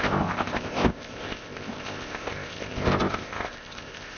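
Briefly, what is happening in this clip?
Electric mountain bike rattling and clattering down a rough, steep forest trail: irregular knocks from roots and rocks.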